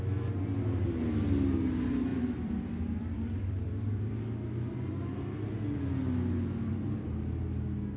British Superbikes 2005 ... 600 free practice one ... one point stereo mic to minidisk ...
West Kingsdown, Longfield, UK